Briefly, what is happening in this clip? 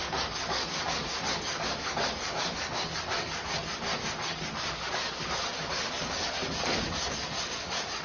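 Long hand sanding block with 180-grit paper rasping over body filler on a car's steel quarter panel, in quick, even back-and-forth strokes that level off the filled weld seam.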